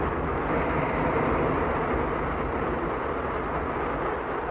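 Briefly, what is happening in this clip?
Death-industrial drone from a 1996 cassette master: a dense, steady wall of low hum and noise.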